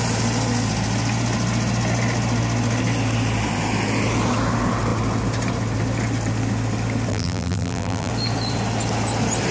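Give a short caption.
Hanix H45A mini excavator's diesel engine running steadily under hydraulic load while it digs and spreads wet soil, its note rising and falling a few times.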